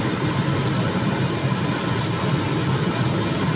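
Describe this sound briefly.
Steady low machine hum with a rushing hiss, holding the same level throughout, with a few faint light clicks.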